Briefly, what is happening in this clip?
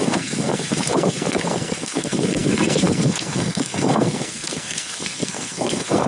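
Sticks and branches being pulled out of a beaver dam by hand while standing in the stream: irregular crackling and snapping of wood with splashing and sloshing water, and water trickling through the dam. Wind buffets the microphone at times.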